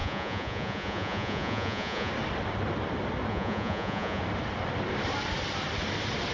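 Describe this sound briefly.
Hailstorm pelting down on a car, a loud dense steady roar heard from inside the car.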